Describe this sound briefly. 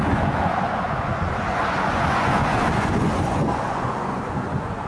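Steady rumble of a distant locomotive-hauled passenger train running along the line, under the buffeting of wind on the microphone.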